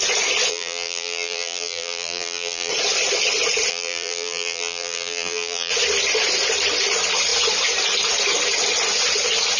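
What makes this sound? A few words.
pouring water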